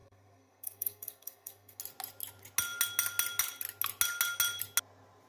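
Metal fork beating an egg in a ceramic bowl: rapid clinks of the tines against the bowl, several a second, growing louder about halfway through and stopping suddenly near the end.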